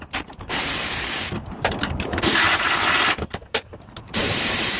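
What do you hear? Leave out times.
An air-powered tool running out the four 17 mm bolts that hold a wheel bearing hub.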